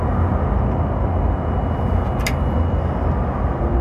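Steady low rumble of outdoor background noise, with one short faint click about halfway through.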